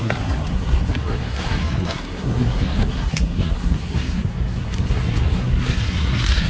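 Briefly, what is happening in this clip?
Wind buffeting the camera microphone on a sailboat's deck as a steady low rumble, with scattered small knocks and rustles of rope being handled at the boom.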